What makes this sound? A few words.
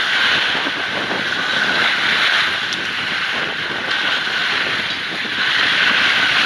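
waves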